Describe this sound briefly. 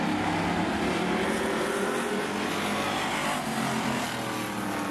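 Demolition-derby race car engines running around an oval track, revving, their pitch rising and falling.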